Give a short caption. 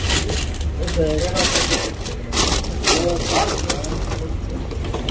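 Background voices and market bustle, with frequent short clicks and rustles of handling.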